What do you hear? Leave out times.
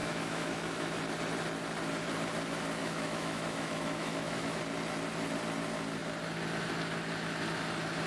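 Tractor engine running steadily under load, powering a self-loading snow wagon's front snow-blower rotor as it churns snow up into the wagon.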